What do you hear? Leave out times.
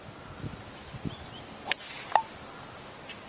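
Golf club striking a ball off the tee.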